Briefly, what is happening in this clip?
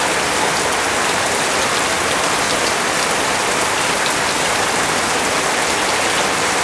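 Heavy rain falling steadily on corrugated metal roof sheets, an even, unbroken patter with no thunder.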